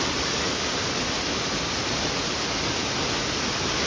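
Flooded mountain stream rushing over rocks close by: a loud, steady, unbroken noise of muddy floodwater.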